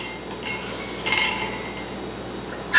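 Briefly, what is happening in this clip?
Scattered metallic clicks and clinks from the clamps and tensioner of a Klippermate M140 drop-weight stringing machine being worked as a badminton racket is strung, about six in all.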